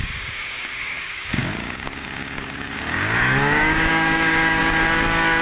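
Small brush cutter engine catches about one and a half seconds in and runs at low speed, then is throttled up in a smooth rise to run steadily at high speed.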